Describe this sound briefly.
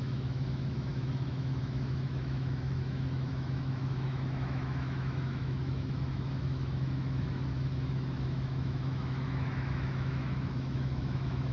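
Steady low mechanical hum with a constant drone and a faint hiss above it.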